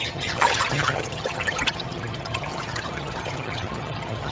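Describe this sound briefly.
Pool water splashing and lapping around a swimming cat.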